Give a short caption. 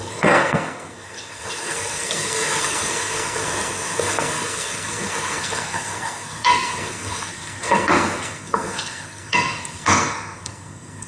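Spoon stirring food frying in a stainless steel pot: irregular clinks and scrapes of the utensil against the pot over a light sizzle.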